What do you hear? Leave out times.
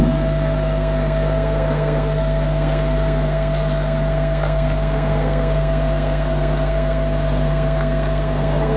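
Steady electrical hum over faint room noise.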